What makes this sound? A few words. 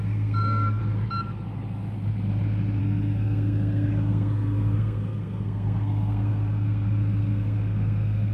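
excavator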